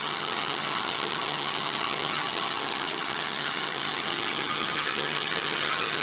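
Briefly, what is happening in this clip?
Engine-driven kite winch running with its spool of kite line, a steady noisy mechanical sound that grows gradually louder.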